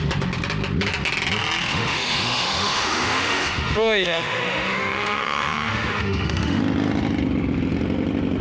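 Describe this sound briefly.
Vintage racing motorcycle engines running loud.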